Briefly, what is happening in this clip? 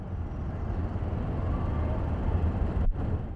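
Outdoor city ambience: a steady low rumble.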